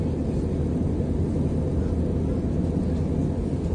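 Steady low cabin drone of an Airbus A319 in flight: engine and airflow noise heard from inside the cabin, with an even low hum.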